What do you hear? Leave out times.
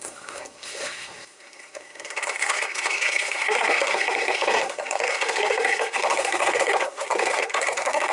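A blade cutting circular holes through thick upholstery foam.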